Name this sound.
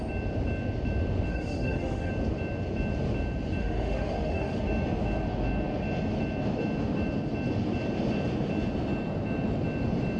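freight train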